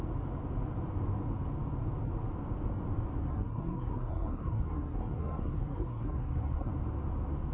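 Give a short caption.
Steady road and tyre rumble inside a car cruising at about 70 mph on a highway.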